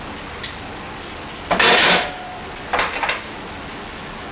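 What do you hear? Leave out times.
A few light clicks and taps from hands and tools working on a car's distributor and engine.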